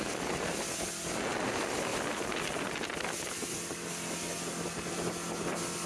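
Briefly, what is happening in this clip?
Motorboat engine running under way.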